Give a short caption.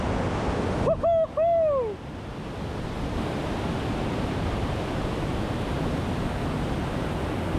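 Waterfall cascading over rock slabs: a steady, dense rush of water.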